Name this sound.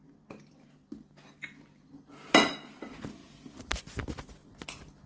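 spoon and plate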